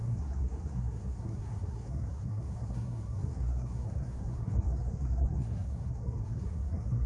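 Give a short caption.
Steady low rumble of an ITX-Saemaeul electric train running at speed along the track, heard from inside the passenger cabin.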